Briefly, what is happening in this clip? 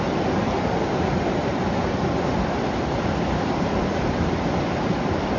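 Waterfall rushing steadily: a dense, even noise with a strong low rumble.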